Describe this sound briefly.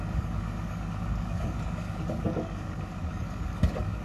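Hyundai dump truck's diesel engine running while the truck tips its bed to dump dirt.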